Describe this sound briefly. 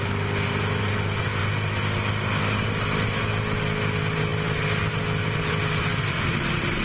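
AC Cobra's Ford V8 at racing speed, heard from its open cockpit with wind rushing past.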